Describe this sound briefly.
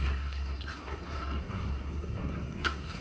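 A person chewing mala hotpot noodles, with a few sharp clicks of a spoon against the pot.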